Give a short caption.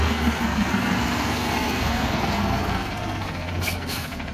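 Garbage truck engine running with a steady low rumble, its revs rising and falling at times, with many sharp clanks and knocks scattered through.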